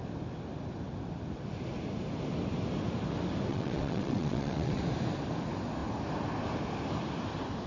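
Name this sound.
ocean waves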